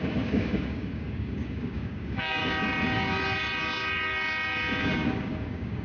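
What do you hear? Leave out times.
Diesel freight locomotive air horn sounding six blasts as the train passes.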